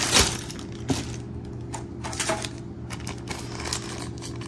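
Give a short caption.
Plastic zip-top bag crinkling as it is handled, with small jewelry pieces clicking against each other inside it; irregular light clicks.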